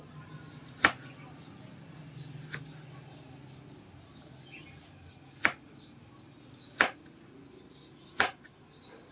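Kitchen knife cutting vegetables on a cutting board: five sharp knocks of the blade striking the board, a second or more apart, the second one fainter, over a low steady hum.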